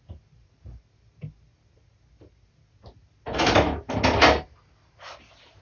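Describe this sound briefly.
A door opening and shutting: a few faint knocks.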